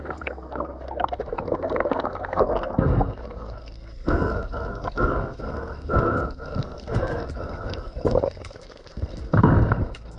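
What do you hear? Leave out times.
Muffled underwater gurgling and bubbling picked up by a camera held below the surface, with a patter of faint clicks.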